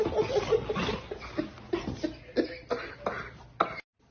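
A puppy play-fighting with a person's hands: short breathy vocal sounds mixed with quick slaps and pats of paws and hands, ending abruptly about four seconds in.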